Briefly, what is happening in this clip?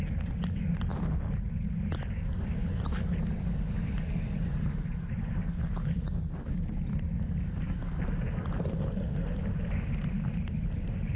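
Wind buffeting the microphone of an action camera on a racing bicycle at speed, a steady loud rumble, with a hiss of rain and spray off the wet road.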